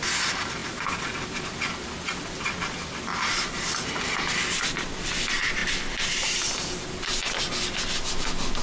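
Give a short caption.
A sheet of paper being folded and creased by hand into a paper airplane: irregular rustling and crinkling, with sharp little snaps and swishes as fingers press and run along the folds.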